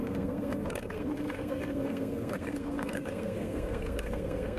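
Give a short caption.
Wind buffeting a bicycle-mounted camera's microphone while riding: a loud, steady low rumble. Scattered clicks and rattles come from the bike rolling over the rough gravel shoulder.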